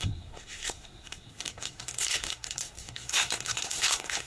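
A trading-card pack's wrapper being crinkled and torn open in several sharp rustles, starting about two seconds in, after a few faint clicks of cards being handled.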